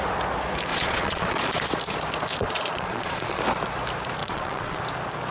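Wood fire crackling in a small stainless steel camp stove: scattered small pops over a low steady background, with two sharper snaps about one and a half and two and a half seconds in.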